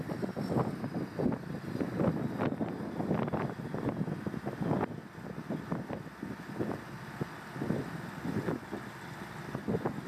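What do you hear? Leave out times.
Heavy engine running loudly at an oilfield workover rig, its rumble uneven and pulsing through most of the stretch.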